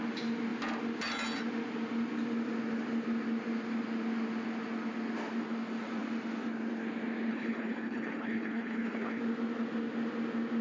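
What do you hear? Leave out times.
Steady loud hum with a rushing noise under it, over a large pot of kale soup at the boil.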